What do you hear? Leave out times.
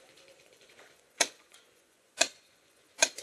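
Paintball fire.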